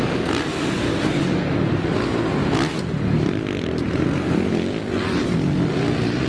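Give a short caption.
Four-stroke motocross bikes revving and running around a supercross track, engines rising and falling as riders accelerate and jump.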